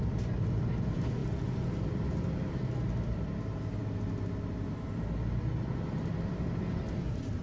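Mercedes-Benz Citaro articulated city bus driving, heard from inside: its diesel engine and drivetrain run with a steady low drone, the pitch sagging and rising slightly as the bus changes speed.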